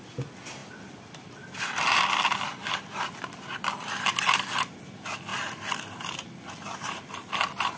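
Rustling, scraping handling noise as the light meter and phone are moved about: one dense scrape about one and a half seconds in, then irregular short scrapes and rubs until near the end.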